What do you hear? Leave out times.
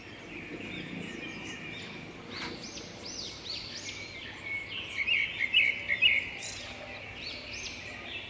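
Small birds chirping in short repeated bursts of quick trills, over a steady low hiss.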